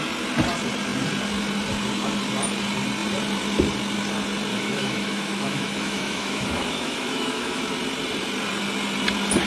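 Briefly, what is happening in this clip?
Xiaomi Mi Robot Vacuum running: a steady hum of its suction fan and brushes, with a few light knocks.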